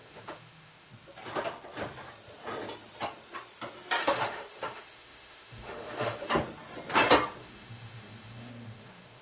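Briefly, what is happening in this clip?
Metal pots and pans clanking irregularly as they are pulled out and handled.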